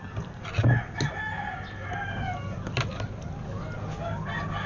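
A rooster crowing in the background: one long call of about a second and a half, with a second call starting near the end. A thump about a second in and a few sharp clicks.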